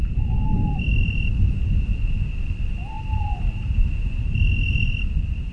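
Nature ambience: a steady high-pitched insect-like drone that swells every few seconds over a low rumble, with two short hooting calls, about half a second in and again around three and a half seconds in.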